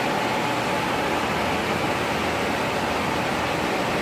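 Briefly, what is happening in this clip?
Steady rushing background noise.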